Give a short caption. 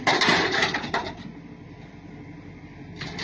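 Crawler excavator's steel tracks knocking and clattering irregularly on a trailer deck over a low engine hum.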